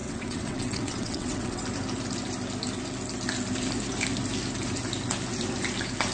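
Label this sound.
frying oil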